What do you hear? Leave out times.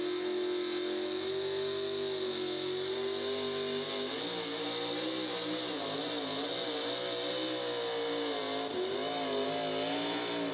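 Pickup truck engine revving up and held at high revs under full load while dragging a pulling sled, its pitch wavering.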